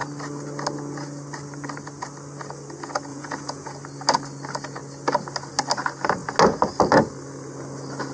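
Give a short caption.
Irregular small clicks, taps and rattles of a plastic RV roof vent lid and its metal hinge bar being handled and screwed together with a hand screwdriver.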